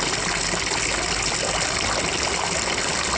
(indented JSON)
{
  "title": "Mosebacke Torg, The Foutain 2m",
  "date": "2011-07-17 14:17:00",
  "description": "The Fountain 2m at Mosebacke Torg for World Listening Day 2011.",
  "latitude": "59.32",
  "longitude": "18.07",
  "timezone": "Europe/Stockholm"
}